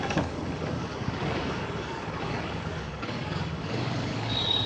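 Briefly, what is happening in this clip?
Motorcycle under way in city traffic: the engine running with continuous road and wind noise.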